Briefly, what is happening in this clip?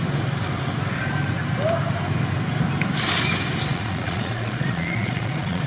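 Steady high-pitched insect drone over a low background rumble.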